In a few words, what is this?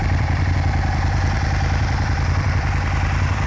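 motorcycle engine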